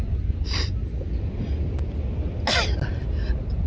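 A man exhaling hard with the effort of push-ups: a short breath just under half a second in, then a loud grunting exhale that falls steeply in pitch near two and a half seconds in. A steady low rumble runs underneath.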